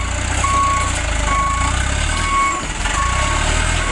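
Dump truck's reversing alarm beeping, short single-tone beeps a little more than once a second, over the low steady running of the truck's engine as it backs up.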